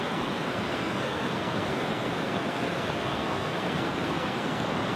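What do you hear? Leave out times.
Steady rushing of river rapids, a dense even roar of fast white water.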